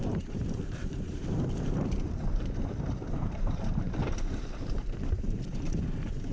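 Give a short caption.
Wind buffeting the microphone while a Trek Remedy 7 full-suspension mountain bike rides down a rough trail, with tyre noise and frequent clicks and knocks from the bike rattling over the ground.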